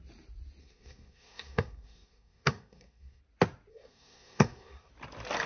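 Sharp clicks, about one a second, then a rustling noise near the end, with faint voice-like sounds in between.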